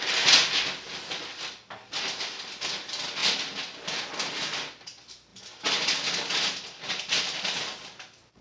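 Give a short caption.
Masking paper and tape being handled: irregular rustling and crinkling of paper.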